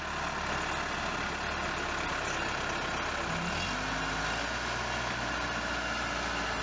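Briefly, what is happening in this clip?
Case 580M backhoe's four-cylinder diesel engine running steadily, its speed stepping up and down a few times.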